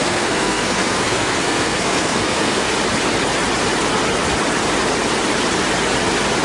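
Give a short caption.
Steady rushing noise of rain and water on a flooded road, heard from inside a car.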